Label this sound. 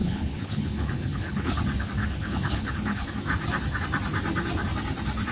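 pencil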